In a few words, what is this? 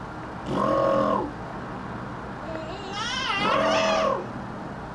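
man's voice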